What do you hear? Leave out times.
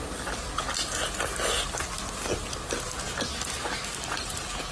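Close-up eating of chicken drumsticks: meat torn from the bone, bitten and chewed.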